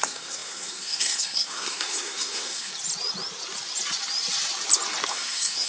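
Small birds chirping, many short high chirps and quick upward sweeps several times a second over a faint rustle. A couple of sharp clicks come near the end.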